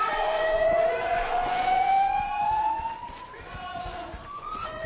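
Prison alarm siren sounding a slow rising wail. Its pitch climbs steadily for about four and a half seconds, then drops back low and starts climbing again, just after the start and again shortly before the end.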